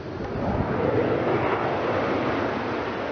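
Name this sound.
jet airliner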